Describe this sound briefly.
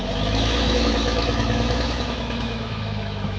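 Caterpillar D6R XL bulldozer's diesel engine working under load as it pushes soil with its blade.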